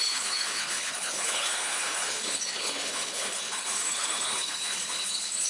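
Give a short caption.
A long string of loaded covered hopper cars rolling past, with a steady rumble from the wheels and a few clanks.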